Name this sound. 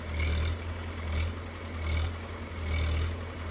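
diesel engine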